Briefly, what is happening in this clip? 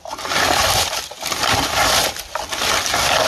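A person moving through forest undergrowth.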